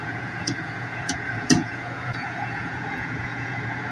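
A glass pot lid lightly clinking a few times against the rim of an aluminium pressure cooker, over a steady low hum.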